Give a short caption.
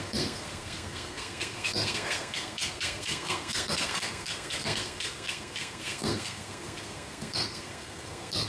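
Small sewing snips clipping into the curved seam allowance of a sewn fabric piece.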